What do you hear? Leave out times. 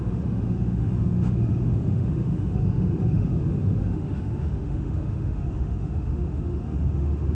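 Cabin noise of a Boeing 777-300ER jet airliner moving on the ground before takeoff: a steady low rumble from the engines and rolling gear.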